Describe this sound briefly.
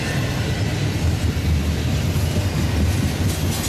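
Double-stack intermodal freight cars rolling past close by: a steady, loud rumble of steel wheels on the rails.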